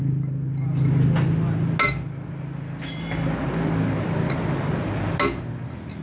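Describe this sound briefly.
Hammer blows on a steel drift driving a rear wheel bearing race into a Mitsubishi Fuso truck's hub.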